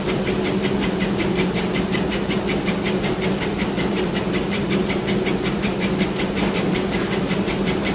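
Handheld 3D printing pen's filament feed motor running while extruding plastic: an even, rapid clicking, about five clicks a second, over a low steady hum.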